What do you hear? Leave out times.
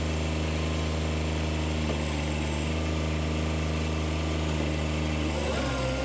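Kubota B1161 compact tractor's diesel engine running steadily while mowing grass with its rear mower.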